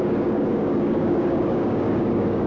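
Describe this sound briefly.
Propeller aircraft engine droning steadily, heard from inside the cabin of a jump plane in flight.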